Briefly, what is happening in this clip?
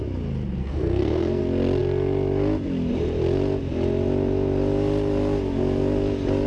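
Can-Am Outlander 800 ATV's V-twin engine racing under hard throttle.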